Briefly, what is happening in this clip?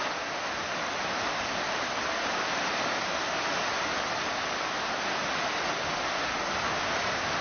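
Heavy rain falling in a steady, dense hiss that does not let up.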